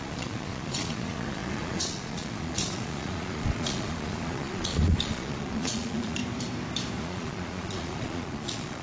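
Light clicks and handling noise from large plastic toy building bricks being held and turned, with one dull thump a little past four and a half seconds in, over a steady low hum.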